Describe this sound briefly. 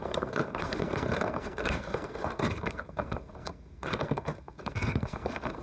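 Handling of a Funko Pop cardboard box and its clear plastic insert: scraping, rustling and sharp clicks of cardboard and plastic packaging.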